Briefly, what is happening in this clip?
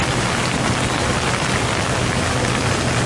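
Steady rain falling and splattering on a wet surface, an even hiss of many drops at a constant level.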